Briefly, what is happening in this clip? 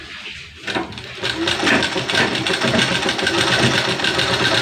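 Limbad straight-stitch sewing machine stitching down a folded fabric strip.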